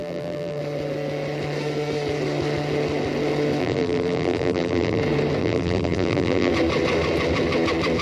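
An engine running steadily and growing gradually louder, with a run of regular ticks in the last few seconds.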